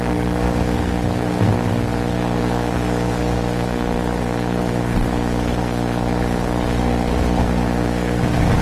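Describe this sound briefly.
A steady, loud buzz made of several fixed-pitch tones that do not change with the drone's flying.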